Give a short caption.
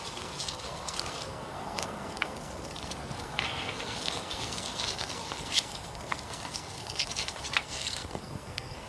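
Cut flower stems and dry echinacea seed heads being handled and sorted.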